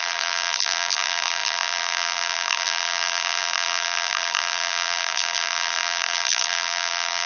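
Small clicks and taps of hands handling a drum sander's controller box and its wiring, a scattering of separate clicks with the sharpest about half a second in and late on, over a faint steady hum.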